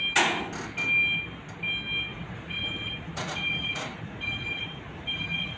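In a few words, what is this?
forklift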